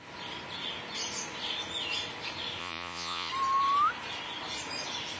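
Small cage birds chirping and twittering over a steady background hiss, with one clear whistle, rising in pitch, about three and a half seconds in.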